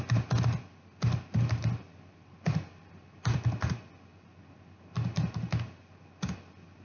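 Computer keyboard typing: short runs of keystrokes, six or so runs with pauses between them, as numbers are entered.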